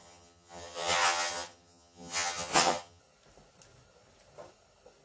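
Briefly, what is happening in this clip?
New rubber door weatherstrip being pressed by hand onto the metal flange of a car's door opening, the rubber rubbing and flexing as it is worked along.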